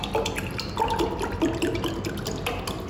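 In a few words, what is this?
liquid pouring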